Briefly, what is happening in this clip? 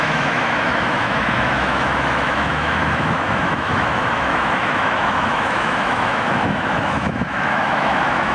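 Steady city road traffic noise, a continuous wash of passing vehicles with no distinct events.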